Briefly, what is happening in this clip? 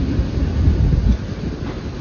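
Cleaver blade knocking against the shell of a large golden freshwater mussel.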